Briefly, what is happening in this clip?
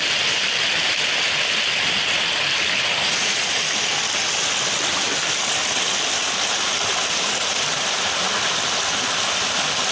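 Shallow rocky stream rushing steadily over stones in small rapids.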